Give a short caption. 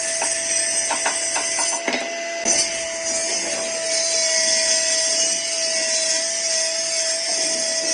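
Table saw on a combination woodworking machine running and ripping a rough, bark-edged board: a steady motor hum under the blade's high cutting noise, with a few brief breaks.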